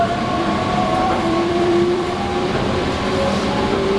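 Meitetsu 3150 series electric train running, heard from inside the car: the VVVF inverter and traction motors give a whine that slowly rises in pitch as the train picks up speed, over a steady rumble of wheels on rail.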